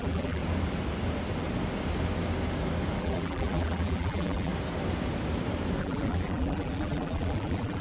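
A steady low rumbling drone with a hiss over it, even and unchanging.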